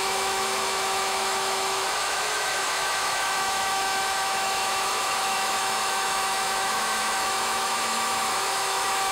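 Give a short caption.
Router on a homemade CNC machine running at speed as its bit cuts grooves into a wooden board: a loud, steady, high-pitched whine over hiss.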